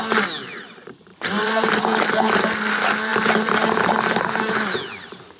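Immersion (stick) blender running in a beaker of tahini sauce with parsley, puréeing it to a smooth green sauce. It cuts out just under half a second in, spins up again after a short pause, runs for about three and a half seconds and winds down.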